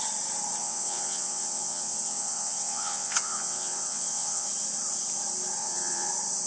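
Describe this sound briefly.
Steady high-pitched insect chorus, with scattered faint bird calls.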